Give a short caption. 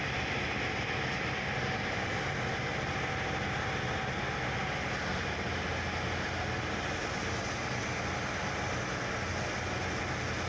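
Crawler bulldozer's diesel engine running steadily under load as it tows a loaded logging truck up a muddy slope.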